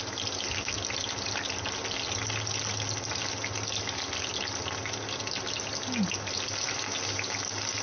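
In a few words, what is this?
frying oil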